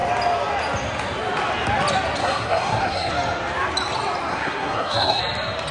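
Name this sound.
basketball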